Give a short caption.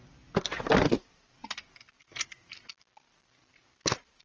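Short bursts of scraping and rustling as a sealed 2022 Prizm football card box is handled and opened. There are four bursts with quiet in between.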